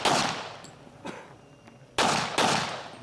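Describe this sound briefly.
A handgun fired in a rapid string of about fifteen shots, often in quick pairs.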